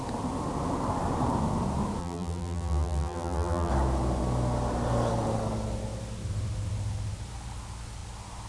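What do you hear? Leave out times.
Low rumble with a humming motor tone from a low-flying FPV quadcopter.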